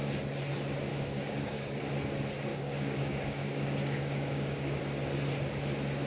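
A steady low machine hum, with hands rubbing and pressing an adhesive foam traction mat down onto a jet ski footwell to work out the air bubbles.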